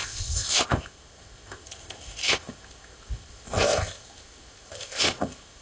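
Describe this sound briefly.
A knife cutting into a freshly caught yellowfin tuna.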